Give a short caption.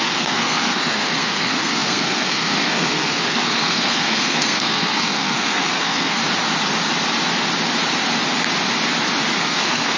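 Heavy rain pouring steadily, an even hiss with no let-up.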